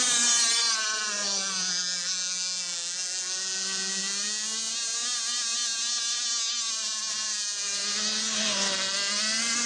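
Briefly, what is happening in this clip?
Petrol RC speedboat's small two-stroke Zenoah engine running at high revs as the boat races across the water, its pitch wavering and dipping as it turns.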